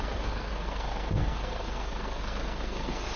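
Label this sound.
truck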